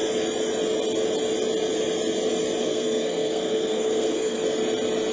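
Airbrush compressor running with a steady hum, and air hissing through the airbrush as primer is sprayed.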